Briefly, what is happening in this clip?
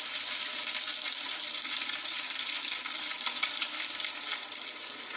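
Kohler commercial flushometer toilet flushing.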